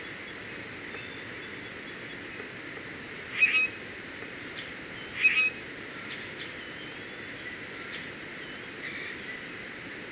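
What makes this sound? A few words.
bird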